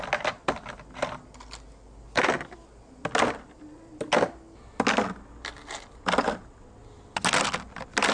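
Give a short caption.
Small glass contact lens vials clinking as they are set down one by one into a tray of other vials: irregular sharp clinks, several ringing briefly.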